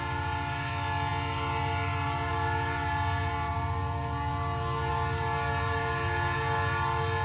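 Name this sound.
train horn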